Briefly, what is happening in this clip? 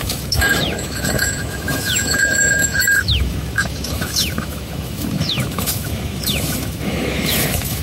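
A humped zebu bull pawing and horning dry field soil, with soft scrapes and thuds of hooves and horns in the dirt.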